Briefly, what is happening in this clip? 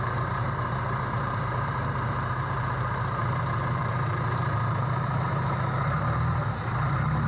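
John Deere 310E backhoe's four-cylinder diesel engine idling steadily.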